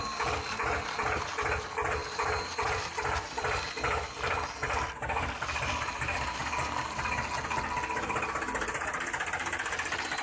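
Engine sound, chugging in a steady rhythm of about three beats a second like a tractor's diesel, then settling into a more even run about five and a half seconds in.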